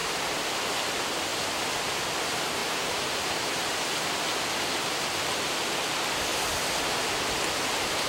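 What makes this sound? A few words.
stream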